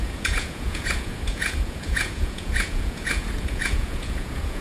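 Footsteps in dry fallen leaves, a steady walking pace of nearly two crunching steps a second.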